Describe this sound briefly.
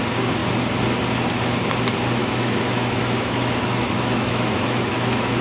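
A steady mechanical hum with an even hiss, like a fan running.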